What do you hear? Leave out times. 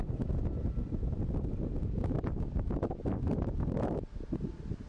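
Wind buffeting the microphone of a camera on a moving bicycle.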